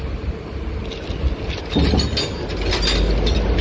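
Clear plastic bag wrapped round a small gasoline engine crinkling in short crackles as a hand grips and handles it, over a steady low rumble.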